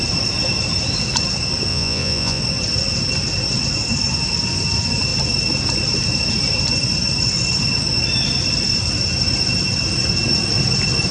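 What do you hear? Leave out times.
Steady high-pitched drone of insects in two even tones, over a low steady rumble, with a few faint short chirps.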